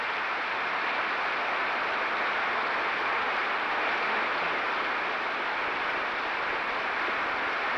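Applause from a large crowd: many hands clapping at once, making a steady, even wash of sound with no gaps.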